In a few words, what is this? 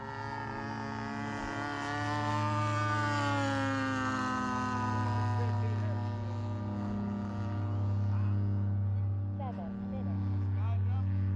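airplane engine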